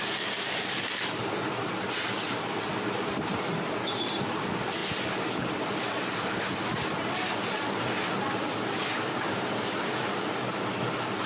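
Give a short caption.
A long cake knife sawing through baked sponge cake and scraping crumbs across a metal worktable.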